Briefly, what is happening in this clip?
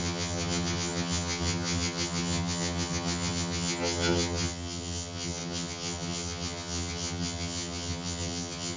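Insects chirping in a fast, even pulsing rhythm over a steady high hum.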